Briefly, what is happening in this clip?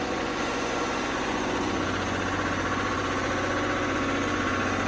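Lister ST3 air-cooled three-cylinder diesel engine running its generator at a steady speed, a test run of its newly plumbed fuel system.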